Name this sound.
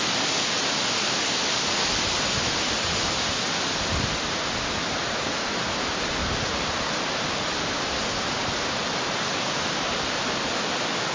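ambient noise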